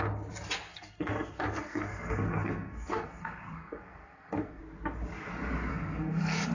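Plastic toilet cistern being handled and pressed against a tiled wall: a series of sharp knocks and clatters with some rubbing. A steady low hum builds near the end.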